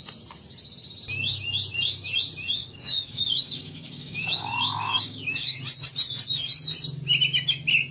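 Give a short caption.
White-rumped shama (murai batu) singing continuously: a fast, varied run of whistles, rapid trills and chattering notes.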